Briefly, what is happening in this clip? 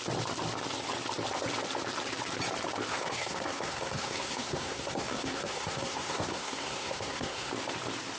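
Eggplant slices deep-frying in hot oil in a kadhai, sizzling and crackling.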